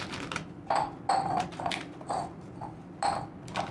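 Scissors snipping through a plastic biscuit wrapper: a run of sharp snips, each with a brief metallic ring, after a little wrapper crinkling at the start.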